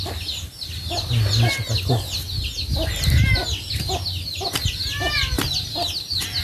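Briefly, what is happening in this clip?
Chickens clucking, with rapid high chirping that runs on without a break. A few sharp thuds stand out where a steel digging bar strikes the soil.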